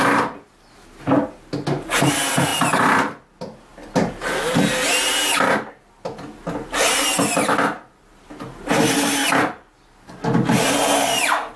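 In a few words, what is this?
drill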